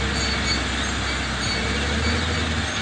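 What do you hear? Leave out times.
Wheel loader's diesel engine working, revving up and dropping back again and again as it scoops and lifts. A steady high-pitched whine with faint ticking runs over it throughout.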